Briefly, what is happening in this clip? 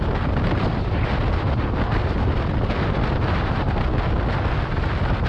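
Heavy wind buffeting on the microphone of a scooter ridden at about 70 to 80 km/h, a steady dense rush with road and engine noise underneath.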